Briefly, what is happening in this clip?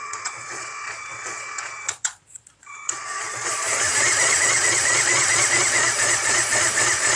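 A small LEGO Technic motorised mechanism running with a fast, even whir in three runs.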